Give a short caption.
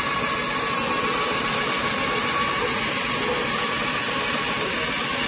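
Soybean dehulling and skin-separating machine running steadily under load as soybeans pour through it: a loud, even mechanical din with a faint steady whine.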